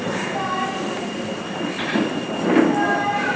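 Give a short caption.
Indistinct voices talking in a reverberant hall, over a steady background hiss with a faint high steady tone.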